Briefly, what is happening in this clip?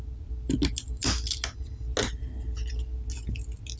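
Plastic pry pick working around the edge of a Sony Xperia 1 III's top plastic cover, with scattered sharp clicks and snaps as the cover's clips come free.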